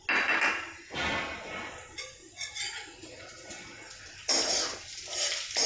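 Cumin seeds and asafoetida sizzling in hot mustard oil in a metal kadhai. A slotted metal spoon clatters and scrapes against the pan a few times, with sudden loud knocks about half a second in, and again near the end.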